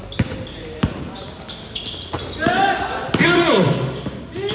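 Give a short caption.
A basketball game: players shouting and calling out on the court. A few sharp knocks.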